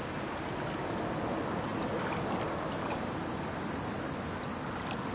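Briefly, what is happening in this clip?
Small lake waves lapping on a pebble shore, with a few louder splashes as wavelets break over the stones.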